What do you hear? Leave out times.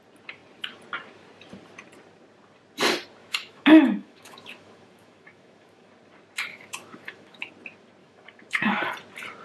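Mouth sounds of someone suffering through very spicy food: faint chewing and lip smacks, two sharp hissing breaths, and short pained whimpers.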